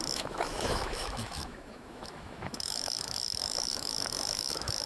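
Wader boots sloshing and stepping through shallow river water over gravel, with a steady high-pitched trill behind that drops out for about a second near the two-second mark.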